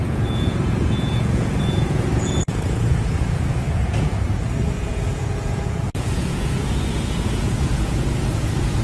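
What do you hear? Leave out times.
Street traffic with small box trucks and vans driving past: steady engine rumble and tyre noise.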